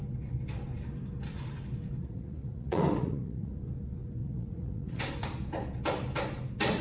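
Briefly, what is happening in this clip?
Hands working on a stripped fluorescent troffer fixture.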